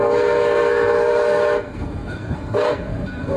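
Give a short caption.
Steam locomotive's chime whistle blowing several notes at once: a long blast, a short toot.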